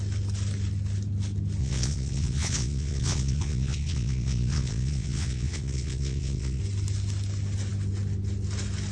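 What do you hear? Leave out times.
Nine-banded armadillo rooting through dry leaf litter: irregular rustling and crackling.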